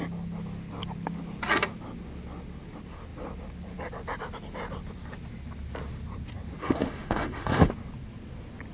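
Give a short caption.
German Shepherd grooming itself, licking and nibbling at its paw and fur: scattered short wet licking and chewing sounds.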